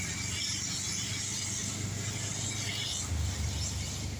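Moving vehicle driving through heavy rain on a wet road: a steady engine rumble under a constant hiss of rain and tyre spray. The rumble swells briefly a little past three seconds in.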